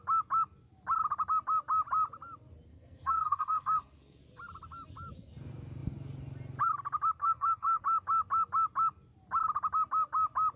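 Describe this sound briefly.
Female zebra dove (perkutut) calling.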